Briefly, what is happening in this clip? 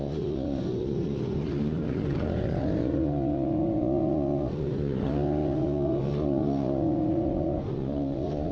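Small 110cc-class pit bike's single-cylinder four-stroke engine at race pace, heard from on board: its pitch climbs, drops back and climbs again over and over as the rider works the throttle and gears.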